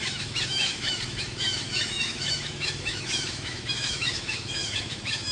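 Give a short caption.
Young macaque squealing: a fast string of short, high cries that rise and fall in pitch.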